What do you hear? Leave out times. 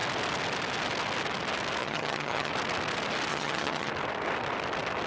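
BMW motorcycle riding along a gravel road: a steady rush of wind on the camera microphone mixed with engine and tyre noise, with no change in pace.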